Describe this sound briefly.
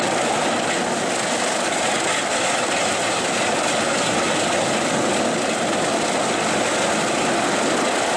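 Boeing B-29 Superfortress Wright R-3350 radial engine starting.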